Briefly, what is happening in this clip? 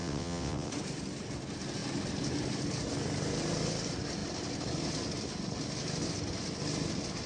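Go-kart's small engine running steadily as the kart drives along a dirt road, mixed with constant road noise.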